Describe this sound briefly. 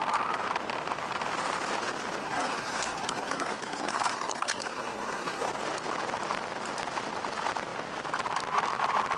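Wind and road noise rushing over a roof-mounted camera on a Mazda RX-7 (FD3S) driven hard up a hillclimb course: a steady loud hiss with scattered sharp crackles, swelling several times as the car runs through the bends.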